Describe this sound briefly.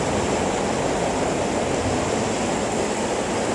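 Steady rushing outdoor background noise with no distinct events.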